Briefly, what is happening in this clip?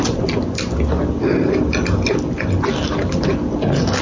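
Chewing and biting into juicy pomelo segments, with many small, sharp mouth clicks scattered throughout.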